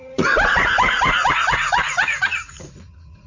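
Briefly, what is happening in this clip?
A man laughing.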